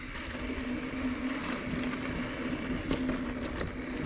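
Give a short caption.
Polygon mountain bike riding a dirt trail: tyres rolling over the ground and the bike rattling over bumps.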